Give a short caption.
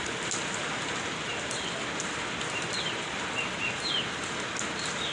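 Steady rain falling into standing water on pavement: an even hiss of drops.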